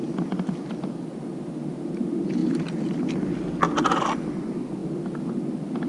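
Small clicks and scrapes of fishing tackle being handled on a wooden table (fishing line spool, plastic tackle box, floats), with a short louder clatter about three and a half seconds in, over a steady low background rumble.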